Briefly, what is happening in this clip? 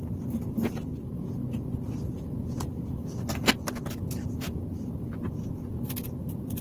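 A laptop's bottom cover being pressed back onto the chassis: a run of sharp clicks and taps as its edges snap into place, over a steady low hum.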